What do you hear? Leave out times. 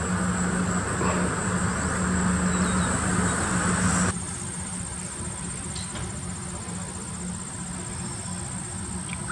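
Outdoor swamp ambience: insects trill steadily and high throughout, with a few short bird chirps.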